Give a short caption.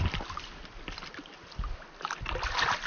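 Water splashing and stones knocking in a shallow, rocky river while a hooked trout is brought in.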